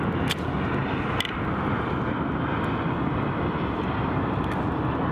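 A loud, steady noise, with two sharp clicks in the first second and a half as a rugged plastic waterproof phone case is pried apart by hand.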